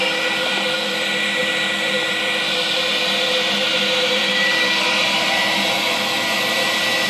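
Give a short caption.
Air blower of an Air-Dock inflatable boat lift running steadily with a whining hiss, pumping air into the airbags to lift the boat out of the water.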